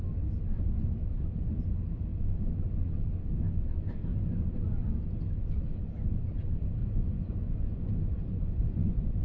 Luye Township, Taitung County - Taroko Express
Interior of the train, from Shanli Station to Ruiyuan Station, Binaural recordings, Zoom H4n+ Soundman OKM II
Luye Township, Taitung County, Taiwan, 18 January 2014